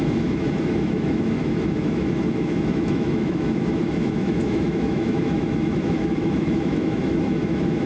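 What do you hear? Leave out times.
Cabin noise of a Boeing 737-800 taxiing, heard from a seat over the wing: its CFM56-7B engines running steadily at taxi power, a low rumble with a few steady whining tones above it.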